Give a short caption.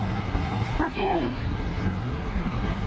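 Steady road and engine noise inside a moving car's cabin.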